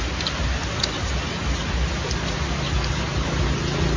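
Light rain pattering, scattered small drop ticks over a steady hiss. From about halfway through, an engine's steady hum comes in underneath.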